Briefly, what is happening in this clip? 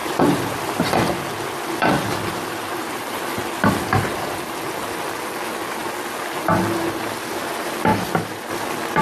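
Chicken livers, gizzards and broccoli sizzling steadily in a wok while being stir-fried, with a wooden spatula knocking and scraping against the pan at irregular intervals.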